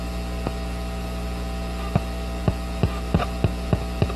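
Stereo speaker playing the signal from a homemade 500-foot pickup coil wound around a beam: a steady mains hum, joined about two seconds in by irregular sharp clicks, several a second.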